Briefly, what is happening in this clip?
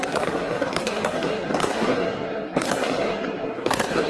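Consumer firework batteries firing a rapid, continuous salvo: many sharp bangs of launches and bursting shots over a constant crackling.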